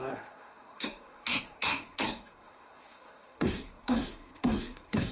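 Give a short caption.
Fiberglass-handled hammer striking rotted plywood sheathing: four quick blows, a short pause.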